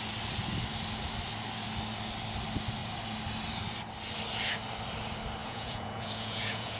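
Aerosol can of foaming wheel cleaner spraying onto an alloy wheel. It is one long, steady hiss, which dips briefly about four seconds in and then goes on in shorter spurts.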